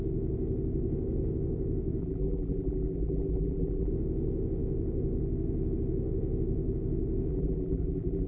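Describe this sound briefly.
Alexander Dennis Enviro 400 Trident double-decker bus heard from the upper deck: the engine and drivetrain make a steady low drone with a humming note that holds one pitch, without revving up or down.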